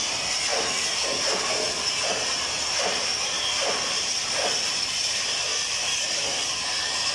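Stick-welding (SMAW) arc on steel plate during a vertical fill pass, a steady hiss and crackle with a faint regular pulse a bit more than once a second.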